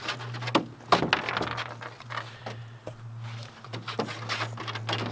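Irregular small knocks, taps and scrapes as a puppy moves about in a canoe eating from a Kong, shifting the hull back and forth. A steady low hum runs underneath.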